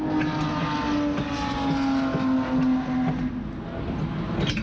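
BMW E36 race car's engine heard from inside its stripped, caged cabin, running with a steady note that sinks slightly in pitch, then shifts about three and a half seconds in. A few sharp knocks and rattles sound over it, the loudest near the end.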